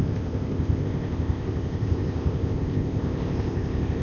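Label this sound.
concrete mixer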